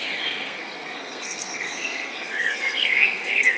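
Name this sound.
birds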